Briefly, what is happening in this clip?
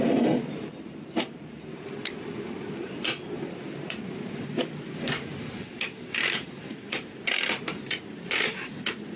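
Small neodymium magnet balls clicking as they snap against each other, in irregular sharp ticks, with a few longer rattling slides as rows and sheets of balls are pushed and reshaped by hand.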